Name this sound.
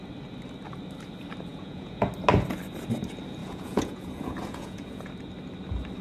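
handling noise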